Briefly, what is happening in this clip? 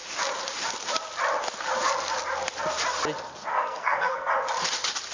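Hunting dogs barking over and over, the bay dogs holding a wild hog at bay.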